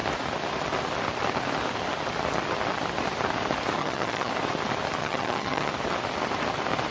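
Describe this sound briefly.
Steady rain falling on a palm-leaf thatched roof: a dense, even rush of drops that neither builds nor eases.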